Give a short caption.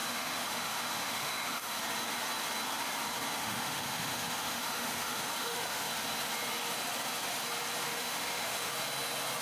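A two-stage plastic recycling extruder line running: a steady, even machine noise with a constant high whine over it.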